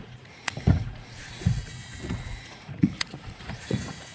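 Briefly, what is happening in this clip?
Small waves slapping irregularly against a bass boat's hull as low thumps, with a few sharp clicks.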